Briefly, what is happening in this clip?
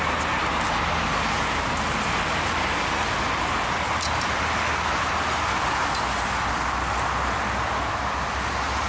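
Steady road traffic noise, an even wash of passing cars with no single vehicle standing out.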